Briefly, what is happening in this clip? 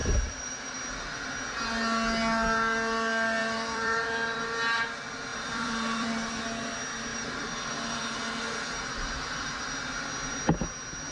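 Handheld router running steadily with a high motor whine as it is pushed along the rail of a surfboard profile jig, cutting the blank. A lower hum from the cut comes and goes in several stretches, with a couple of short knocks.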